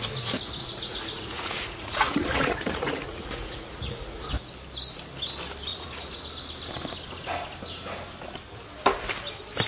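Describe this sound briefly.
Small birds chirping in short calls, over intermittent scraping and clicking as knives peel yam skins over a basin of water.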